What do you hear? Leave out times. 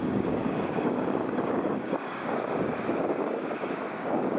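Small diesel route bus driving past and pulling away, its engine running under load, with wind buffeting the microphone.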